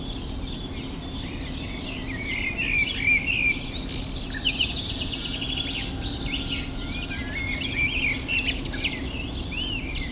Waking up at my parents house
Bird activity recorded directly from my bedroom during a visit to my parents house. Used a LS5 at maximum gain.